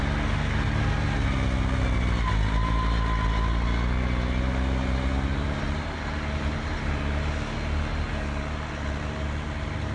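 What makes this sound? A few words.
tractor engine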